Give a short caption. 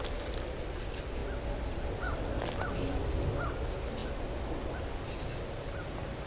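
Light scratches and rustles from a wooden stick being handled, with a few faint bird calls in the background.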